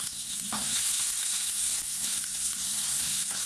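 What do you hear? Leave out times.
Chopped onions sizzling in hot oil in a wok while a wooden spatula stirs them, with a few short scrapes and taps of the spatula against the pan.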